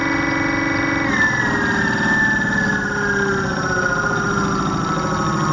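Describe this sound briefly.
Homemade three-phase scooter hub motor spinning with no load.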